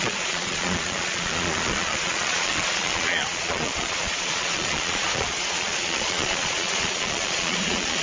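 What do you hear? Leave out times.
Hurricane eyewall wind roaring with driving rain, a loud, steady rush that surges unevenly in gusts.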